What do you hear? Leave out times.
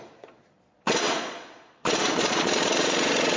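Pneumatic impact wrench undoing the front brake caliper and hub bolts. It fires in several short bursts that each wind down.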